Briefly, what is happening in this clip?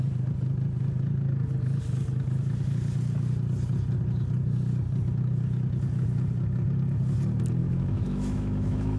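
An engine running steadily, its hum shifting to a new pitch in steps several times.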